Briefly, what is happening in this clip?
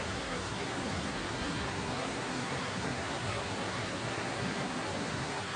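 Steady rushing of flowing water from a nearby stream, an even hiss with no breaks or distinct events.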